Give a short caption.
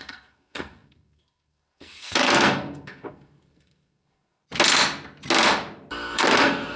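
Pneumatic air hammer pounding the relief-cut ridges of a steel pickup bed floor flat around a gas filler-cap opening.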